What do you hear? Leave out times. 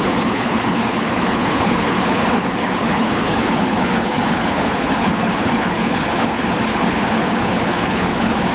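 SEPTA GE Silverliner IV electric multiple-unit train at the platform, its onboard equipment running with a steady, loud drone.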